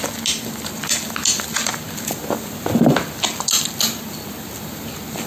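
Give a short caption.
Wet hands lathering softened, soaked bars of black currant soap in thick foam.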